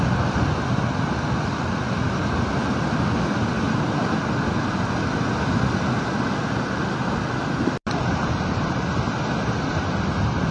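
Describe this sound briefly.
Floodwater rushing through a breach in an earthen dam embankment, a steady roar like a waterfall.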